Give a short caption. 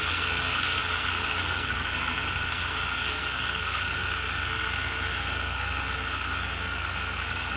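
Paramotor engine and propeller running steadily in flight, with wind noise over the microphone.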